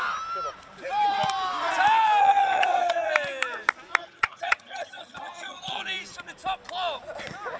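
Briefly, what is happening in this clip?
Footballers' voices shouting and laughing on an outdoor training pitch.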